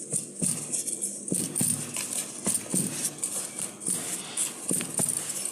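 Aluminium cake tin full of batter being tapped down repeatedly on a cloth-covered surface: short, soft knocks about twice a second, unevenly spaced, settling the batter before baking.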